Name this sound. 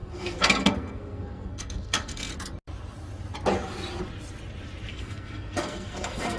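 steel ax head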